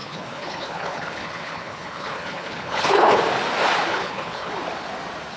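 Polar bear plunging into pool water: a splash about two and a half seconds in, with the water churning for about a second and a half after it.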